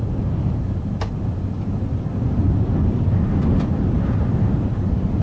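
Strong gusty wind buffeting a stopped car, heard from inside the cabin as an uneven low rumble that swells and eases. A sharp tick comes about a second in, and a few more come later, like grit or rain striking the glass.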